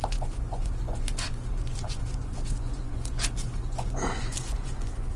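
Pencil scratching on paper in short, scattered strokes over a steady low hum.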